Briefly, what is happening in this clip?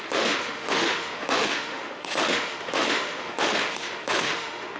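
Kung Fu Master firework barrage cake firing.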